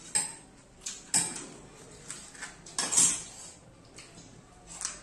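Table eating sounds from pani puri: a few short sharp clinks and crunches as crisp puri shells are broken and filled from a steel bowl, the loudest about three seconds in.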